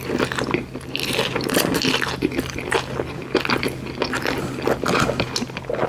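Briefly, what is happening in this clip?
A person chewing and crunching fast food up close to the microphone, with mouth sounds: a steady run of short, crisp bites and chews, starting on French fries.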